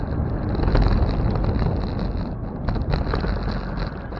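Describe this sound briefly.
Wind rushing over the microphone of a bicycle-mounted camera, with a steady rumble of road noise as the bike rolls along.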